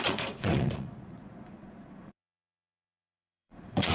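A door being shut, two sharp knocks about half a second apart. Then a stretch of dead silence, and another knock near the end.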